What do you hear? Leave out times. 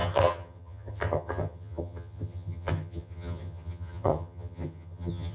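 Wooden knocks from a wooden plough plane being tapped on a wooden workbench.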